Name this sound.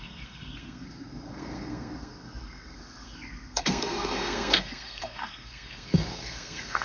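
electric motor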